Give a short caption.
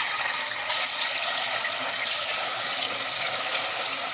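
Cubes of firm tofu dropping into hot oil in a pot and sizzling as they start to deep-fry.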